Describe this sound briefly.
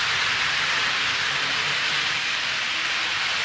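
HO scale model freight train rolling along sectional track.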